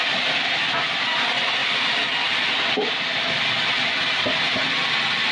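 Sawmill saw cutting sengon (albizia) timber into beams: a loud, steady hissing noise.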